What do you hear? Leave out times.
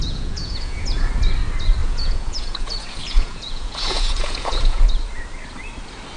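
Low rumble of wind buffeting the microphone.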